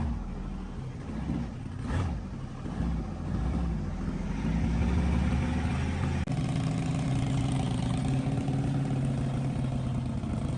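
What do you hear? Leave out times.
Engine of a tube-chassis rock crawler buggy running and revving in repeated surges as it climbs rock ledges.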